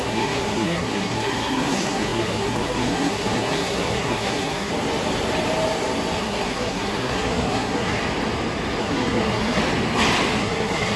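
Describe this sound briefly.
An R46 New York City subway train comes into the station, its wheels rumbling and clattering over the rails.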